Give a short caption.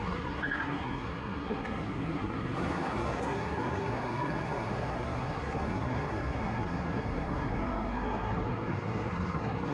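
Heavy trucks and road traffic running.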